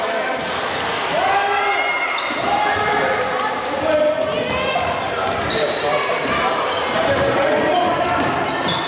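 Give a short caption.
Basketball being dribbled on a hardwood gym floor amid echoing voices of players and spectators in a large hall.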